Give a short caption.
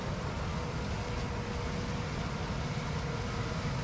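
Heavy diesel harvest machinery running.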